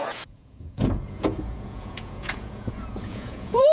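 Inside a car cabin: a steady low rumble with a few light clicks and knocks. Near the end a short hummed vocal sound rises and falls in pitch.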